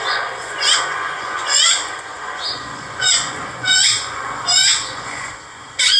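A bird calling over and over: about seven short, shrill calls that sweep sharply down in pitch, roughly one a second.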